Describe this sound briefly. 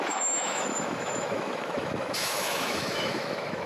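Scania P420 truck's diesel engine with a short hiss of compressed air from the brakes as it comes to a stop. Later the engine runs steadily and its revs rise and hold while it drives the hydraulics that raise the tipper body.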